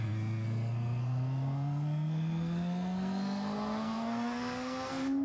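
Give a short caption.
Honda CB650R's inline-four engine, fitted with an aftermarket DNA air filter, heard from on the bike while riding: its note climbs and falls several times as the throttle is opened and closed.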